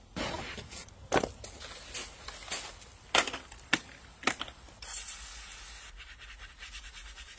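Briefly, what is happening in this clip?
A string of sharp clicks and knocks from car-valeting work on a pickup.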